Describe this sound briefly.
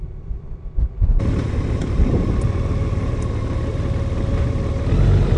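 Honda Gold Wing motorcycle.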